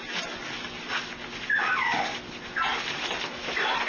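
Bouvier puppy whimpering: about three short, high whines that fall in pitch.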